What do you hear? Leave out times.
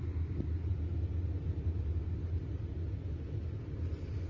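Steady low rumble of road and engine noise inside a moving car's cabin.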